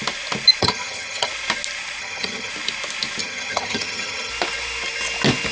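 Small clicks and knocks as a power plug and plug-in watt meter are handled and plugged in, then a low steady hum begins about four seconds in as the mini-fridge's compressor starts up. A sharper click comes near the end.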